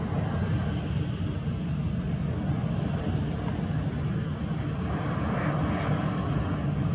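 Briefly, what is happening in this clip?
Boeing 767 twin-engine jet airliner landing.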